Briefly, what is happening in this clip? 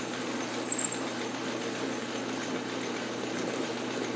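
Metal lathe running steadily while a parting tool, fed in by hand on the cross-slide, cuts off the turned arbor.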